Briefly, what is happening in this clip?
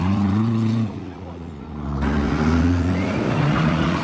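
Several modified cars accelerating past one after another, engines revving up through the gears so that the pitch climbs and drops again with each car.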